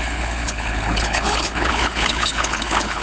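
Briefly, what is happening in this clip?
Small crawler bulldozer's engine running steadily under load.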